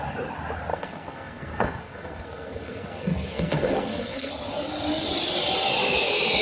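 Zip line trolley pulleys running along the steel cable: a whirring whine that grows louder from about halfway, a high tone sliding down in pitch over a lower one slowly rising. A single sharp click comes about one and a half seconds in.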